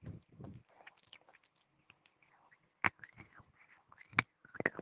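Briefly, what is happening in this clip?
Close-miked biting and chewing of hard, brittle pieces of clay pot, with sharp crunches.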